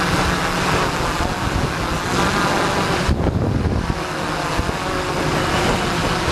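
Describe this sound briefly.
Multirotor drone's motors and propellers buzzing, heard close up from a camera mounted on the drone itself. The drone lifts off from the ground and hovers, and the pitch wavers as the motors adjust. Wind buffets the microphone.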